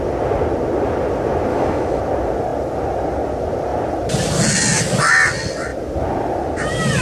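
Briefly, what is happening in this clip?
A steady low outdoor rumble.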